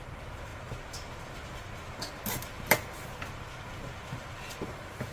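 Cardboard phone box being handled and turned over in the hand: a few light clicks and taps, the sharpest about two and a half seconds in, over a steady low background hum.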